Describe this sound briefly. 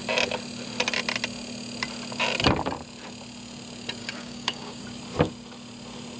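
Fish being cleaned: scattered knocks and clicks on a cutting board and short rustles of a knife cutting and scraping as the fillets are skinned, over a steady low hum.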